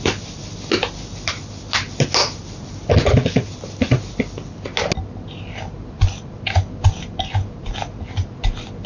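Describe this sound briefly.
Granulated sugar poured from a bag into a glass bowl, a sandy hiss with taps.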